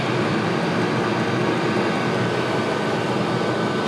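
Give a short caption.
Diesel air heater running steadily, an even whirring hum from its fan and burner with a faint high whine over it.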